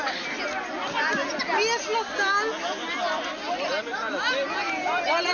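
Crowd chatter: many overlapping voices, many of them high children's voices, talking and calling at once with no single speaker standing out.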